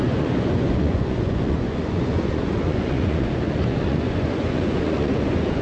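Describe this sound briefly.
Rough surf breaking along the beach, mixed with wind blowing across the microphone: a steady, loud wash of noise with no distinct separate events.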